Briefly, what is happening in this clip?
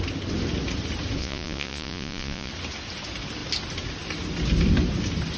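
Heavy rain falling steadily, with scattered sharp drop ticks, under gentle rolling thunder.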